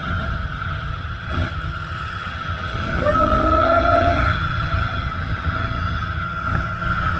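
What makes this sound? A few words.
motorcycle engine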